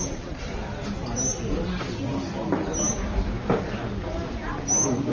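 A small bird giving short, high chirps, four of them spaced about one and a half to two seconds apart, over a low murmur of voices.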